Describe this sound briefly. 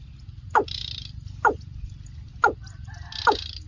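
Watercock calling.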